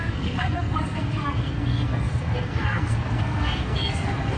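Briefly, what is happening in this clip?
A woman talking over a steady low rumble of city traffic.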